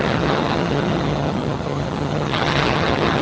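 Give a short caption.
Ocean waves lapping and washing on a sandy shore.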